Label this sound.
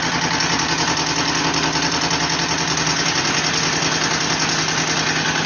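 impact wrench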